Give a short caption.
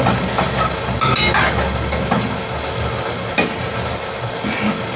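A cooking utensil stirring a stew of tomatoes and potatoes in a frying pan on a gas stove, scraping and clinking against the pan a few times.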